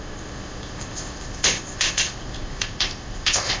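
A scatter of light clicks and taps from hands handling small objects at a table. They come in two loose clusters, one about halfway through and one just before the end.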